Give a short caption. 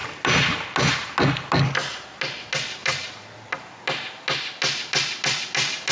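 Hand-tool work on wood: a loud knock.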